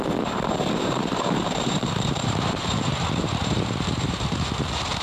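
Falcon 9 rocket noise on the launch feed: a steady crackling rumble that eases slightly toward the end.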